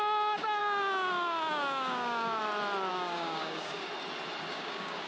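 A sports narrator's long held goal cry over stadium crowd noise: one sustained note that holds for about a second, then slides slowly down in pitch and fades out over the next three seconds.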